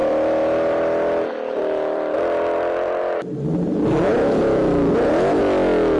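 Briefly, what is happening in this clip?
Lexus IS-F's V8 through a muffler-less quad-tip 'Bazooka' exhaust (Borla resonator kept), running loud. It pulls hard with the pitch climbing and dropping through the gears in several abruptly cut clips. It ends with a run of quick revs.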